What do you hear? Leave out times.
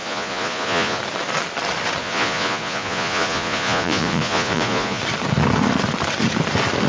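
Rain pattering steadily, with many small drop hits.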